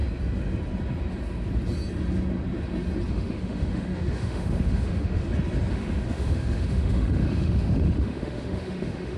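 Freight train cars rolling past a grade crossing: a steady, continuous rumble of steel wheels on the rails.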